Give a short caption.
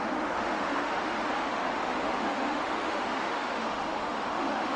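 Small ocean waves breaking and washing up a sandy beach: a steady rush of surf with no single crash standing out.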